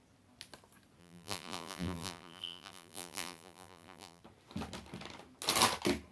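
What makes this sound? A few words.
plastic bag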